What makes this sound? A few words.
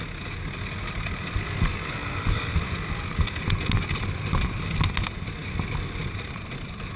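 dirt bike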